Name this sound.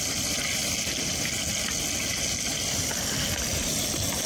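frying fish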